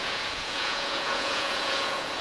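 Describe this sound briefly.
Boeing 787-8's jet engines at takeoff thrust during the takeoff roll and lift-off: a dense rushing engine noise with a steady whine.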